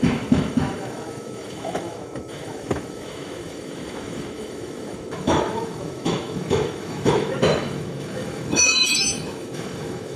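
Scattered knocks and clanks of metal parts and tools being handled in a car's open trunk. About eight and a half seconds in there is a brief ringing metallic clatter, the loudest sound.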